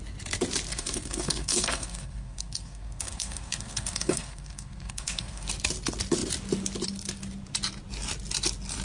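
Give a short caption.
Snap-off utility-knife blade shaving flakes off a bar of dry soap: a continuous run of crisp scraping strokes, with the brittle chips crackling as they break away.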